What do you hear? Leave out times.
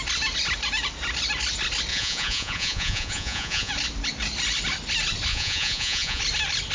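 A flock of birds calling all at once: a dense chatter of many overlapping shrill chirps and squeals, with a low rumble underneath.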